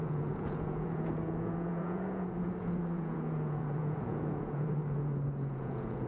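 Toyota Yaris GRMN's supercharged four-cylinder engine running hard, heard from inside the cabin over road noise. The engine note holds steady, then falls in pitch in steps over the second half.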